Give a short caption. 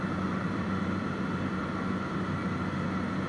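Steady engine-and-propeller drone of a small high-wing propeller aircraft in cruise, heard inside the cabin, with a low hum and a higher whine over rushing air noise.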